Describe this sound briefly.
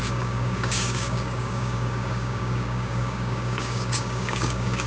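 Paper brochures and a business card being handled and shifted.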